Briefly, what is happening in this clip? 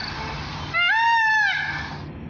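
Indian peafowl (peacock) calling.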